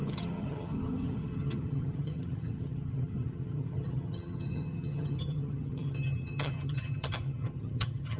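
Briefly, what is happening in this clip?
Ratchet wrench clicking in quick repeated strokes, with metal tools clinking, as suspension bolts under the car are worked. A steady low hum runs underneath.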